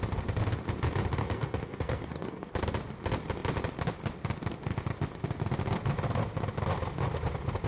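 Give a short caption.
A Sanseverese-style ground firecracker battery going off: a dense, rapid string of bangs and cracks that run together.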